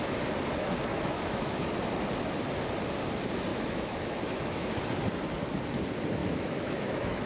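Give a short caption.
Steady rush of wind over a helmet-mounted camera's microphone, mixed with longboard wheels rolling on asphalt at high downhill speed.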